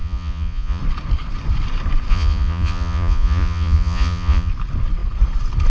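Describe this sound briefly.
Mountain bike ridden along a dirt trail: wind rushing over the microphone and a steady low rumble from the ride, with occasional sharp clicks and rattles from the bike over bumps.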